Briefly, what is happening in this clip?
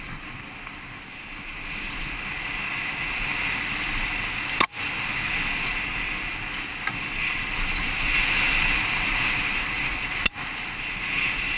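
Riding noise from a Giant Glory downhill mountain bike on a dirt trail, heard from a helmet camera.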